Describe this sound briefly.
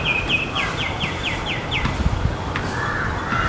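Birds calling in the trees.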